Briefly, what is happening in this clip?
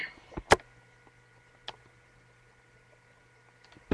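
Handling noise from a webcam being carried and grabbed.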